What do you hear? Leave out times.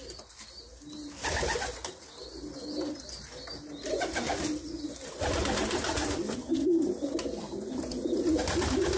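Domestic pigeon feeding its two squabs.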